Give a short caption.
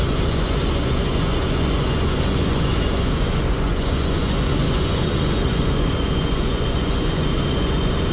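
Helicopter in flight: loud, steady drone of the rotor and engine, with a constant low hum and a thin high whine over it.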